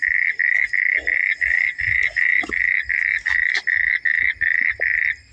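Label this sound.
animal call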